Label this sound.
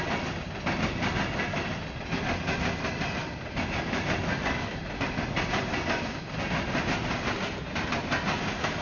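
freight train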